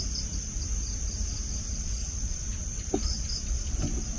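Night insects, crickets, trilling in a steady high continuous chorus, with a pulsing chirp joining briefly near the start and again after about three seconds, over a low rumble.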